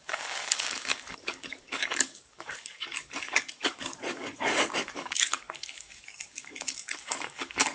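Close-miked ASMR eating: crunchy bites into crispy fried food with wet chewing and crackling between bites.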